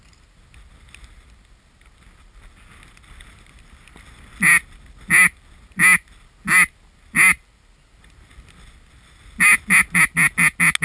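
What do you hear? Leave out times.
Loud mallard-style quacking, most likely from a hunter's duck call close to the microphone, blown to bring passing ducks in. It comes in evenly spaced runs of four or five quacks.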